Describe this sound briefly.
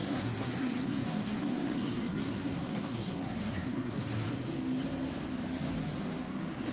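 Handheld motorized tool buzzing against metal strips and a sheet-metal dustpan fixed to a wooden board, making a loud, continuous rattling drone whose low pitch shifts up and down.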